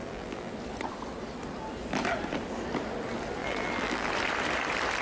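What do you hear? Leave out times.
Tennis rally on a hard court.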